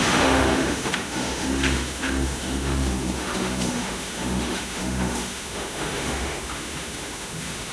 Schlafende Kühe im Stall; Night on a farm.
Windhaag bei Freistadt, Austria, 18 July 2004, ~00:00